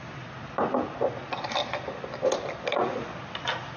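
Small labware being handled on a bench: a quick, irregular run of light clicks and knocks, the sharpest about three seconds in.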